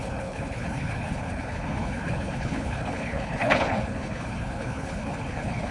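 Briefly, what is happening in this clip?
Heavy earthmoving machinery, a crawler excavator among it, running with a steady diesel rumble, broken by several sharp metallic clanks spread through.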